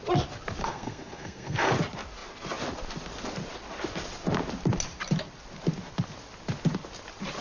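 Irregular knocks and thuds on wooden boards, a dozen or so spread unevenly, the loudest about half a second and four and a half seconds in.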